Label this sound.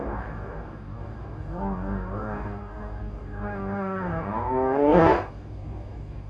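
fart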